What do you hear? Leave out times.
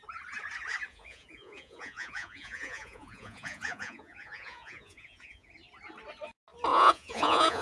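Ducklings peeping in a chorus of short, rapid high cheeps, with geese calling now and then.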